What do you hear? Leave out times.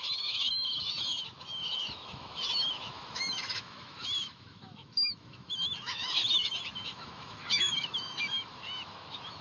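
A flock of seagulls calling: many short squawks overlapping one another, with busier clusters of calls several times over.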